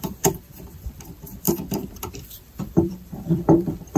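Irregular small clicks and taps of a screwdriver and a terminal screw on a well pump pressure switch as the screw is backed out and handled, with the sharpest click near the end.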